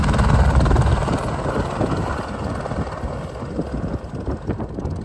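Helicopter rotor and engine noise, loud at first and then fading over a few seconds as the helicopter moves away.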